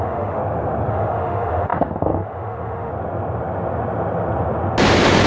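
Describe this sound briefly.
An RC jet boat's electric motor and water-jet pump whining, the pitch shifting up and down, heard through the boat's own camera.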